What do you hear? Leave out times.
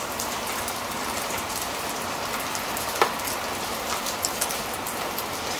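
Steady rain falling: a continuous hiss dotted with many small drop ticks.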